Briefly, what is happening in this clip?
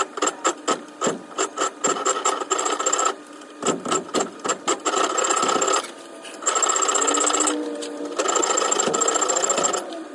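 Small high-speed handheld power tool grinding gut hooks into a knife blank clamped in a vise.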